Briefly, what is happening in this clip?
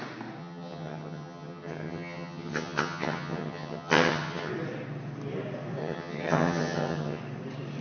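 Indistinct talking in a room, with a few sharp knocks and clacks of things handled on a table.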